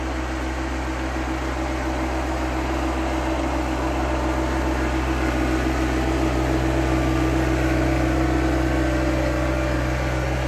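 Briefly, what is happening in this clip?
Yanmar SA424 compact tractor's three-cylinder diesel engine running steadily under load as it pushes snow with its front loader bucket.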